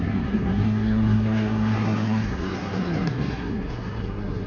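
Engine and propeller of a 58-inch Extra 300 radio-controlled aerobatic plane in flight, a droning note that swoops up and down. It holds steady for about two seconds, then wavers again and settles lower near the end.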